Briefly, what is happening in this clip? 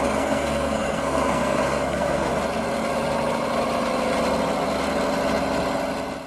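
Deutz-Fahr Agrotron 6165 tractor's diesel engine running steadily while pulling a reversible plough.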